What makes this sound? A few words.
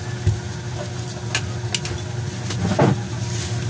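vehicle engine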